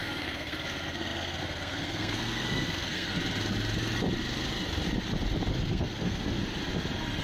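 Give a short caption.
Motorcycle engine running while riding a rough off-road track, its note rising and falling with the throttle, with road and wind noise underneath.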